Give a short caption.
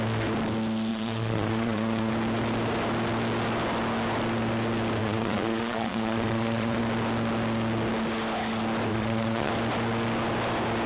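Parkzone SE5a model plane's electric motor and propeller heard from its onboard camera, a loud steady drone with wind rush.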